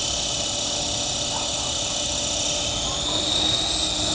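SkyKing HCW8500 remote-control helicopter's electric motor and rotors running with a steady high whine, getting louder about three seconds in as the rotors spin up toward lift-off.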